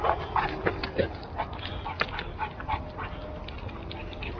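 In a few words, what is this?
dog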